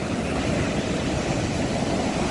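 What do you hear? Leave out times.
Sea surf breaking and washing up a sandy beach.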